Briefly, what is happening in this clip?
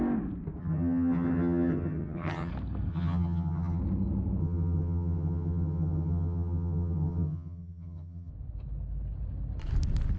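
Formula Offroad unlimited-class buggy engine heard from the onboard camera inside the cockpit, revving hard in repeated rising and falling surges as it claws up the slope, with steadier high revs in between.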